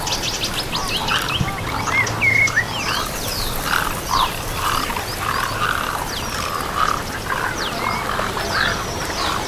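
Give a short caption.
Wetland field recording of many birds calling at once: croaking calls and chirps, with a few whistled notes that slide up and down.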